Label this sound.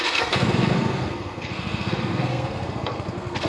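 scooter engine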